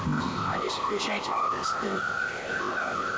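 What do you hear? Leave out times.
Emergency-vehicle siren wailing.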